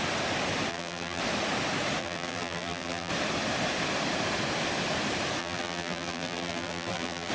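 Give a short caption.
Loud, steady rush of the Kravica waterfall.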